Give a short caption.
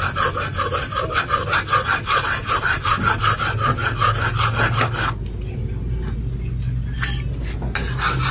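Steel axe blade being honed on a whetstone: quick, even back-and-forth strokes of gritty scraping.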